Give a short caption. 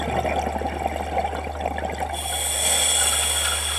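Underwater sound picked up through a camera housing: a steady low hum with continuous crackling.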